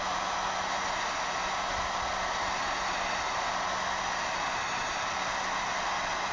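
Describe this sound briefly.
Hand-held hair dryer blowing steadily, with a faint steady whine in the rush of air.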